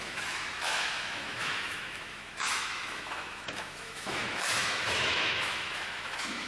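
A series of sharp thuds or smacks, about five, each trailing off over about a second with the echo of a large hall.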